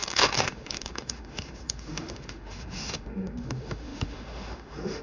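Rustling and scraping of things being handled, loudest in a few bursts at the very start, then quieter scratches and small clicks.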